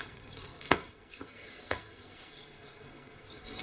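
Wooden hand masher pressing boiled potatoes in a plastic tub, making three knocks in the first two seconds, then quieter.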